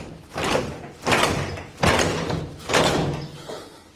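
Sectional roll-up rear door of a truck's box body banging and rattling as it is yanked on again and again, about six jolts in four seconds.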